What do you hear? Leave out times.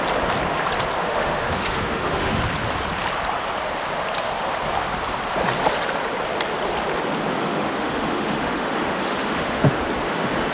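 River water rushing past a kayak through a fast, shallow riffle, with wind buffeting the microphone.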